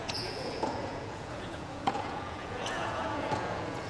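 Racket-sport rally: rackets striking the ball and the ball bouncing on a wooden hall floor, several sharp hits at uneven intervals with the loudest about halfway through. Players' voices run underneath.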